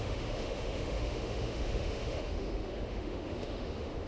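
Steady outdoor background of wind rumbling on the microphone, with a hiss of creek water running over rocks that fades about halfway through.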